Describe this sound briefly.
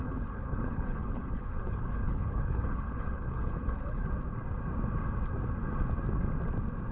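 Wind buffeting a bike-mounted camera's microphone while riding, with steady tyre and road rumble and a couple of sharp clicks.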